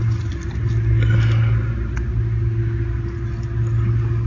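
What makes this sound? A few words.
handling noise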